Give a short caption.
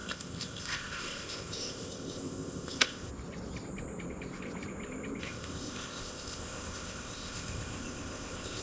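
Insects chirring in a steady high-pitched drone.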